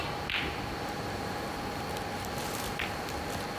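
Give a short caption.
Snooker shot.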